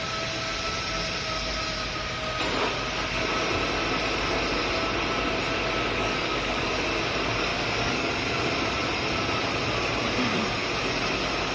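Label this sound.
lathe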